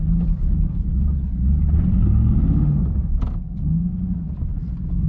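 Pickup truck engine running under load, its pitch rising and falling as the throttle comes on and off while it is driven over rough ground. A single sharp knock comes about three and a half seconds in.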